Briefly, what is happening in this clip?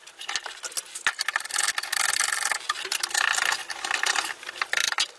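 Hand chisel paring and scraping wood fibres out of a shallow mortise, pushed by hand rather than struck.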